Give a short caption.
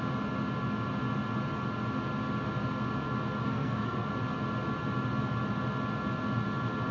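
Small electric vent fans inside a converted fridge-freezer running steadily with a whine. They push the freezer's cold air up into the top fermentation compartment, switched on by the temperature controller because the top is above its set point.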